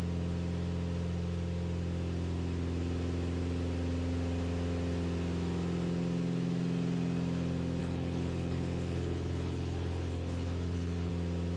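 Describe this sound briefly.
Beechcraft Baron B55's twin six-cylinder piston engines and propellers running at climb power after takeoff, heard from inside the cockpit.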